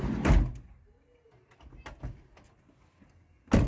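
Pressure-washer jet spraying into a car's door jamb for under a second, then a couple of light knocks and the car door slammed shut once near the end.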